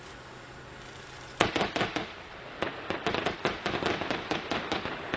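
Distant military live-fire on a target range: after a quiet stretch, a burst of sharp cracks starts suddenly about one and a half seconds in and continues as rapid, irregular gunfire and impacts.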